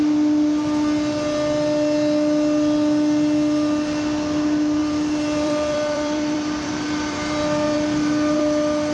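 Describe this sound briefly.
ATC CNC router spindle running with a steady high whine while machining a wood-based panel, over a constant rushing mechanical noise.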